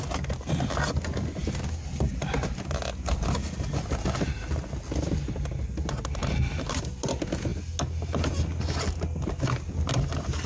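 Scattered clicks, taps and rattles from a 1986 Corvette's automatic transmission shifter cable and its metal linkage being yanked and worked by hand to free the cable for removal, with a burst of louder clicks near the end. A low steady hum runs underneath.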